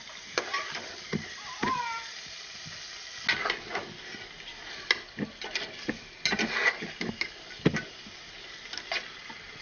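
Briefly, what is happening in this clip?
Metal spatula stirring and scraping spiced meat around a metal pot in irregular strokes, over the steady sizzle of the meat frying in oil.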